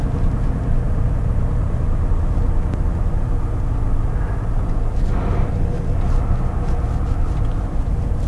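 Steady low rumble of a Mack semi truck's diesel engine, heard from inside the cab.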